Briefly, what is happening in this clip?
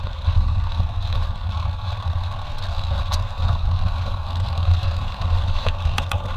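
Mountain bike being ridden over a forest trail: a steady low rumble of wind and ride noise on the microphone.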